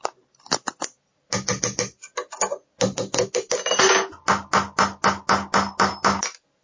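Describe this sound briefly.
A rusty old padlock being taken apart by hand: metal scraping and clicking as a screwdriver pries at it and loose rusted lever plates are handled.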